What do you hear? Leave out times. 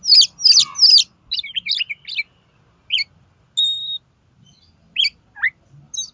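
Oriental magpie-robin (kacer) singing: rapid bursts of varied high chirps, whistled notes and sharp calls, broken by short pauses.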